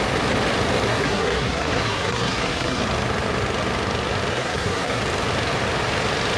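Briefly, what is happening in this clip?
Surf breaking and washing at a river mouth in heavy swell, with wind buffeting the microphone and the steady running of fishing-boat engines underneath.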